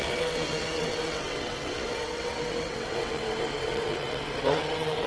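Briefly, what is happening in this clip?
Electric R/C quadcopter built as a Lunar Module model, its motors and propellers buzzing in flight. The buzz grows louder as the craft comes close overhead, and its pitch wavers up and down with throttle changes.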